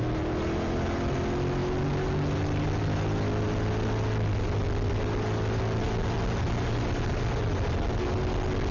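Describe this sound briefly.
A TVR Griffith race car's Ford V8, heard from inside the cockpit, running hard at racing speed. The pitch climbs under acceleration and drops at each gear change, several times over, above a steady rush of wind and road noise.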